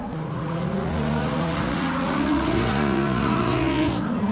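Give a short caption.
Drift cars sliding on the skidpad: engines revving hard and dropping back again and again, over continuous tyre skidding and squeal.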